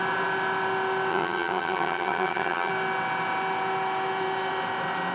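MacGregor ship's deck crane machinery running, heard inside the operator's cab: an extremely loud steady drone with several steady whining tones over it.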